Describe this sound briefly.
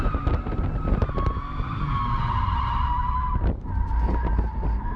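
Car tyres squealing almost without pause as the car slides through turns, the squeal wavering in pitch and breaking off briefly a few times, over the engine revving up and down, heard from inside the cabin.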